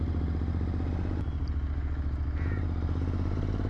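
Royal Enfield Interceptor 650's parallel-twin engine running steadily as the motorcycle gets under way.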